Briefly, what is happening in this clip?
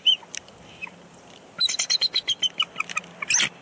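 A pair of bald eagles calling at the nest during an incubation shift change.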